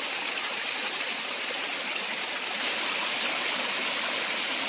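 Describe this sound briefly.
Shallow rocky stream rushing over rock slabs and small cascades, a steady dense wash of water noise.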